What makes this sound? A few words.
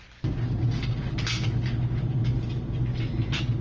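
toy car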